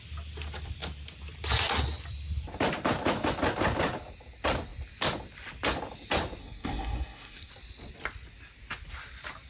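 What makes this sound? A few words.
knocking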